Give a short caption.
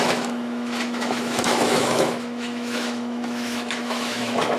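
Lionel O-gauge Alco diesel locomotives running on the layout track: electric motors whirring and wheels clattering over the rail joints.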